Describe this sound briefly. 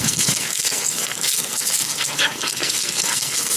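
Pet animals moving about: a steady run of light clicks and taps.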